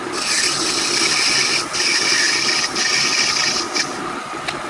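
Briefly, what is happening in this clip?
TV-16 benchtop metal lathe running with a steady mechanical hum of motor and gears while a small brass part in its chuck is turned, drilled and filed.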